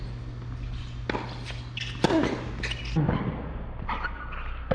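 Tennis ball on a hard court: a few sharp knocks of ball on racket and court, the loudest about two seconds in, with a short voice after it.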